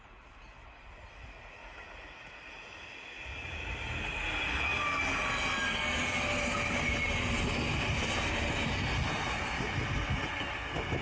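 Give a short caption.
DSB IC3 (MF) diesel multiple unit passing.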